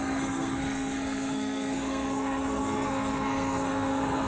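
Ships' horns from moored yachts sounding long, steady blasts, a low note held throughout and another joining about two seconds in.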